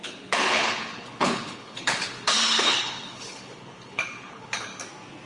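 Metal banging and clanking with a ringing tail as a lower ball joint is forced through a control arm in a 20-ton hydraulic shop press. Two loud ringing bangs come about half a second and two seconds in, among several lighter clanks.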